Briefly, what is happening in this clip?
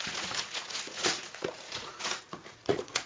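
Plastic packaging, a black plastic bag and cellophane wrap, crinkling and rustling as it is handled.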